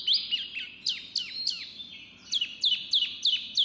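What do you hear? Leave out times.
Caged sunbird (kolibri wulung) singing loudly and without pause.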